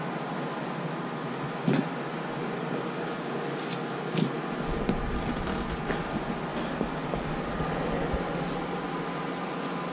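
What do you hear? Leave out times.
Hands working over a guinea pig cage: fleece liners and loose hay being brushed, pulled and shifted, with a dozen or so short clicks and knocks from handling the cage parts.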